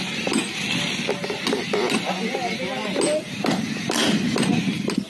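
Sharp knocks about twice a second, with one louder sharp crack about three and a half seconds in: an air rifle fired into a metal pipe, the pellet running through to a balloon at the far end.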